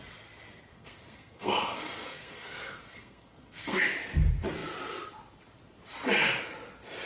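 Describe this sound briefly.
Heavy breathing from people lifting dumbbells.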